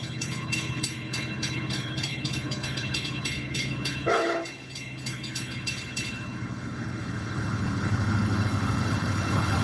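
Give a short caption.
Level crossing bell ringing rapidly as a long iron-ore freight train approaches.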